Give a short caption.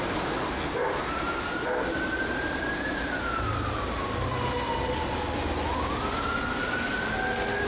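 Siren wailing.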